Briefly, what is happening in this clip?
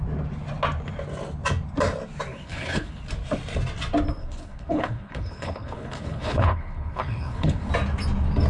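Irregular clicks, knocks and clatter as a Subaru fuel pump assembly's metal mounting plate and its fittings are handled and worked down into the fuel tank opening and its rubber gasket.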